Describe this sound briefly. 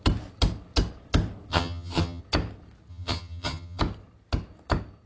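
Curved carving adze chopping into green black walnut.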